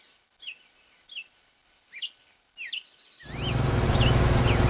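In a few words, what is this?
bird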